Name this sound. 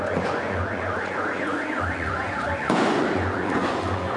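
car alarm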